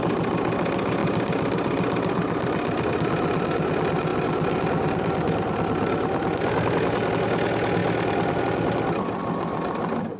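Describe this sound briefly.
Bernina sewing machine running fast for free-motion quilting, the needle stitching in a rapid, even rhythm.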